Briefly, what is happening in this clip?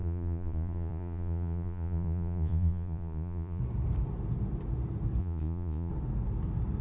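Steady low rumble inside the cabin of a 2012 Aston Martin Rapide driving at road speed: tyre and road noise under the drone of its V12 engine.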